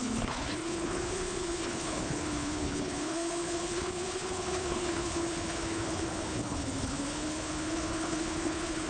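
Electric motors and propellers of an RC multirotor, heard from its onboard camera: a steady whine that is low at the start, rises about half a second in, and dips and climbs again about six and a half seconds in as the throttle changes. Wind rush on the microphone runs underneath.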